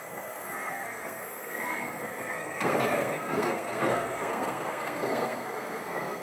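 Spinning coaster cars rolling over the steel track overhead, their wheels making a rumbling rattle that swells sharply about two and a half seconds in.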